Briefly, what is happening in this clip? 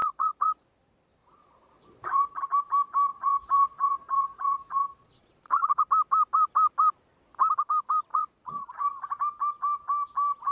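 Zebra dove (perkutut) singing.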